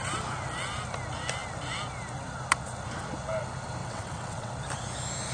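FMS BAE Hawk 80 mm electric ducted-fan RC jet heard faintly at a distance, growing louder in the last second or so as it comes in low. Repeated short chirps sound in the first two seconds, and there is a single click a little before the middle.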